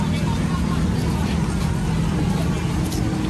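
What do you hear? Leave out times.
Busy outdoor market ambience: a steady low rumble under faint chatter from the crowd.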